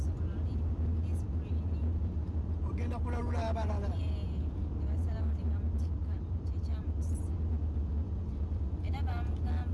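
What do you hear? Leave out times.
Steady, loud low rumble of a car on the move, heard from inside the cabin, with a woman's voice speaking over it at times.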